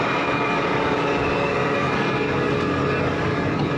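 John Deere 8R 370 tractor's diesel engine running at a steady speed: a loud, even drone with a high whine in it.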